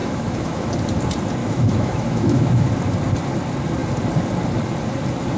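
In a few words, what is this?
thunderstorm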